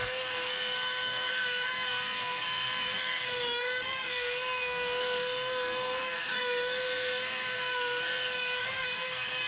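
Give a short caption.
Makita compact trim router running at full speed while routing a bowtie (Dutchman) inlay recess along a template. It gives a steady high whine whose pitch dips slightly now and then as the bit takes load in the wood.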